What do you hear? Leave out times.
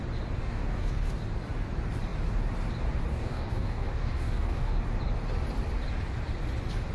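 Steady, low, rumbling background noise like road traffic, with faint high chirps now and then.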